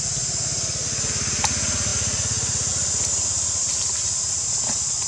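Motorbike engine passing on a nearby road, swelling to its loudest near the middle and then fading away.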